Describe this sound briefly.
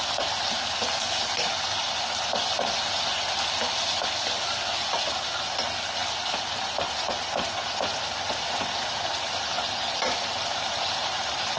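Ground beef sizzling as it fries in a saucepan, stirred with a wooden spatula: a steady sizzle with frequent short, sharp clicks.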